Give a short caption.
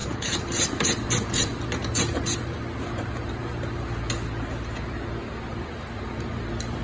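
Ratchet wrench clicking in short runs as the 13 mm wiper-arm nuts are turned.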